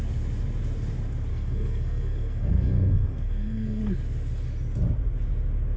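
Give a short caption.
Vehicle engine running at low speed, heard from inside the cab as it crawls over a rough, muddy trail.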